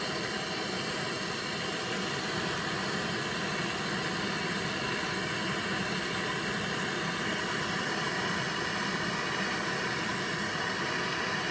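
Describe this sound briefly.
Handheld gas blowtorch burning with a steady hiss as its flame is held on a burning paper piñata. The hiss keeps an even level throughout.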